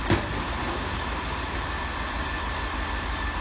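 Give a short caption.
Garbage truck engine running steadily, with a few sharp knocks and clanks.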